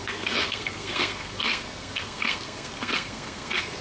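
A person chewing a mouthful of crunchy cornflake-style cereal in milk, with faint crunches about twice a second.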